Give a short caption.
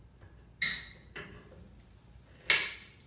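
Hand tools clinking against metal: a few faint ticks.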